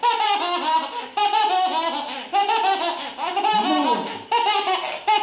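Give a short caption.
Baby laughing hard in quick repeated high-pitched bursts.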